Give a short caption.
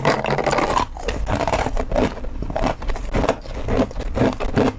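Rapid, continuous crunching and crackling of frosted ice being chewed close to a clip-on microphone.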